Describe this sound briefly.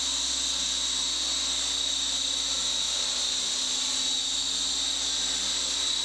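Skyartec Wasp X3V flybarless electric RC helicopter hovering, its brushless motor and rotor giving a steady high-pitched whine that holds one pitch throughout.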